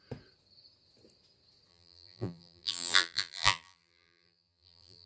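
Beer can and glass handled for a pour: a sharp knock about two and a half seconds in, then a short hissing burst with a few sharp clicks. Faint steady cricket chirping runs underneath.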